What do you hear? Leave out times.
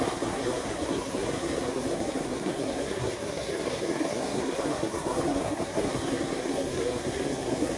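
Sea surf breaking on a sandy beach.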